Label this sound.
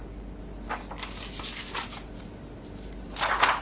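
paper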